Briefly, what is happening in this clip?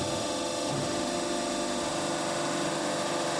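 Hydraulic cylinder test bench running with a steady hum and whine from its hydraulic power unit while a double-acting telescopic cylinder is tested.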